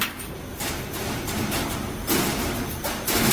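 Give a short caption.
Handling noise from a cut steel sheet and a caliper.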